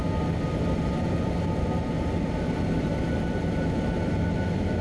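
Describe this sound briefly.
A Cessna 172's piston engine and propeller running steadily in flight, heard inside the cabin as an even drone.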